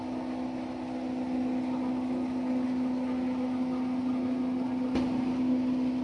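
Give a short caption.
3 HP blower pulverizer spice grinder running under load, grinding dried red chillies: its electric motor and hammer rotor give a steady hum over a constant whirring noise.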